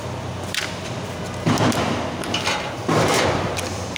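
Two loud knocks about a second and a half apart, each dying away quickly, with a light click before them and a couple of light clicks near the end. They come from hard plastic and metal hybrid-battery-pack parts (bus-bar covers and brackets) being handled and set down.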